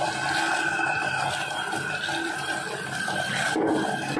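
Water boiling in a steel saucepan on a stove, a steady bubbling hiss. A couple of sharp knocks come near the end.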